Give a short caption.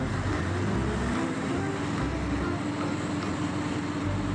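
Loud, steady truck engine noise with low uneven rumbling.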